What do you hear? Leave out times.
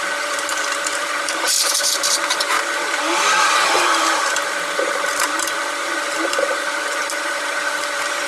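Light clicks of keys on a mechanical keyboard with round typewriter-style keycaps being pressed: scattered single clicks over a steady low hiss.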